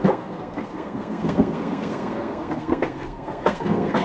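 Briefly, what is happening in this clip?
Stockholm commuter train (SL X60 unit) running, heard from inside the carriage: a steady rumble with irregular knocks and clacks from the wheels over the rail joints.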